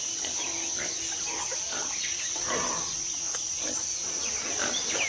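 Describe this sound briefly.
Rainforest ambience: a steady high-pitched insect drone, with scattered short rising chirps and some low animal calls.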